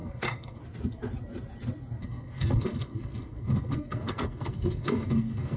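Light metallic clinks and taps, a handful at irregular intervals, as the loosened bolts of a 2011 Nissan Sentra's rear hub-bearing assembly are worked out by hand against the steel hub flange.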